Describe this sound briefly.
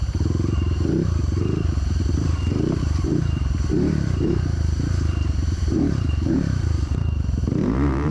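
Trail motorcycle engine revving hard on a rough, muddy track, with repeated short throttle swells for most of the time.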